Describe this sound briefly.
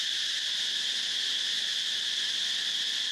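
Steady, unbroken high-pitched drone of an insect chorus.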